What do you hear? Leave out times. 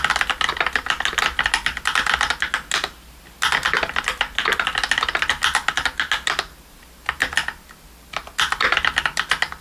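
Typing on a Whale 75 mechanical keyboard with brass plate, GMK keycaps and Infinity key Cow linear switches (UHMWPE housings, 63.5 g) lubed with Krytox 205g0. Dense runs of key clacks are broken by a few brief pauses.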